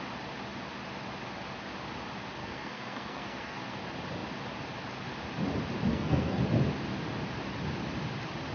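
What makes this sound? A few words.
thunderstorm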